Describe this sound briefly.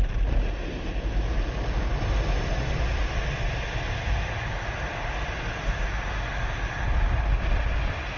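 Loud steady wind roar over a GoPro camera in skydiving freefall.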